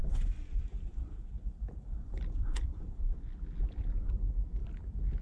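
Wind rumbling on the microphone over open water from a stand-up paddleboard, with water lapping. A few short sharp knocks and swishes come through, the strongest about half a second in and another about two and a half seconds in.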